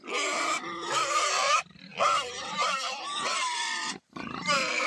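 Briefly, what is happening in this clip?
Young pigs squealing loudly, long shrill squeals one after another with short breaks between them.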